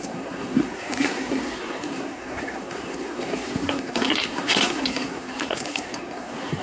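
Steady wash of sea waves on a pebble shore with some wind on the microphone, and a short cluster of sharp crackles about four seconds in.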